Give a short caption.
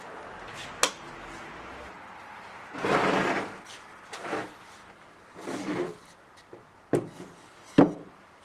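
Bar clamps being released and glued-up wooden blocks handled on a wooden workbench: a series of irregular sharp clicks and knocks with short scraping and rubbing sounds in between.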